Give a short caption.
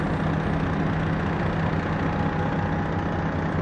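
Diesel engines of a slow procession of fire trucks running as they pass one after another, with the engine pitch rising and falling as they move.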